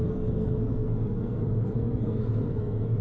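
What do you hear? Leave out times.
Cabin noise inside a minibus driving along a highway: a steady low rumble of engine and tyres on the road, with one constant whine held through it.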